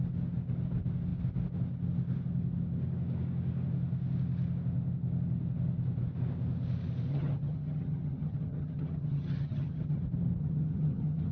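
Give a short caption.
Steady drone of a boat's engine running under way, with water splashing against the hull now and then.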